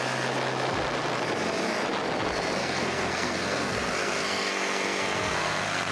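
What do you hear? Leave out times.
ATV (four-wheeler) engine running steadily while towing a snow tube on a rope, with heavy wind noise rumbling on the microphone.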